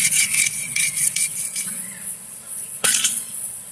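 Sharp clicks and taps, scattered in the first second or so and a quick cluster of three about three seconds in, over a steady high-pitched insect drone.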